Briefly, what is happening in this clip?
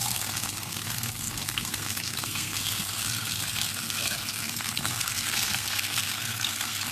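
Potato and vegetable shashlik skewers frying in a little hot oil in a pan: a steady sizzle with many small crackles.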